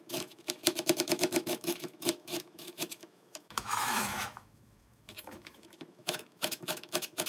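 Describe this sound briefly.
Kitchen knife cutting vegetables on a plastic cutting board. It starts with scattered single cuts through garlic chives.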